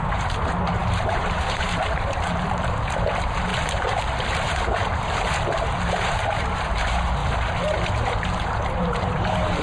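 Water splashing and sloshing in a plastic paddling pool as a Dogue de Bordeaux wades and stamps its feet in it, with many short splashes.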